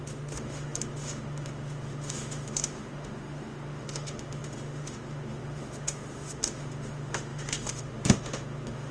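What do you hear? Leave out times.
Trading cards being flipped and slid through by hand: scattered light clicks and snaps of card stock.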